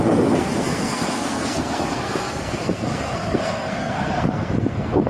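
Jet engines of a twin-engine Embraer regional jet on final approach with its gear down, passing overhead: a steady rushing noise with a faint high whine that eases off as the aircraft moves away. Wind crackles on the microphone near the end.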